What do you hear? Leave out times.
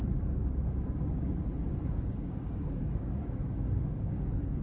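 Car driving at highway speed, heard from inside the cabin as a steady low road and engine rumble.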